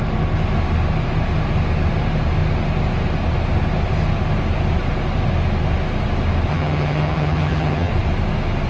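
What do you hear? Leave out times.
Volvo B9TL double-decker bus with a Voith automatic gearbox, heard from inside: a steady low diesel engine and drivetrain hum.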